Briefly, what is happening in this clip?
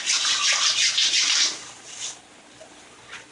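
Hands rubbing Florida water aftershave splash onto the face and neck.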